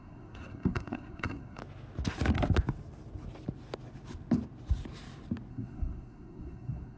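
Handling noise from a phone: a scatter of small clicks and taps with short rustling scrapes, loudest in a cluster of knocks about two and a half seconds in.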